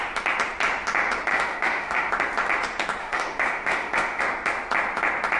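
Audience applauding, with separate hand claps standing out in a quick, uneven patter.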